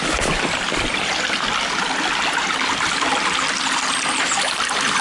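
Mountain stream flowing steadily, with one short sharp knock about half a second in.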